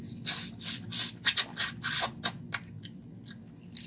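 Plastic-gloved hands handling and pulling apart cooked crab: a quick run of sharp crackling and crinkling noises from about half a second in until nearly three seconds in, then quieter.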